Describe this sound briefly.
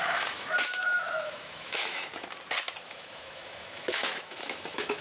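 Nerf Dual-Strike foam-dart blaster being primed and fired.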